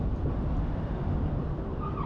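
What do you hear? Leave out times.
Steady low rumble of road traffic.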